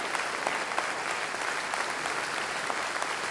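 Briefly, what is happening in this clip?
Concert audience applauding steadily after the final chord of an orchestral piece.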